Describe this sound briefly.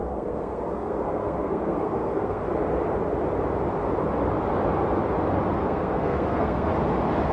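A train approaching and passing.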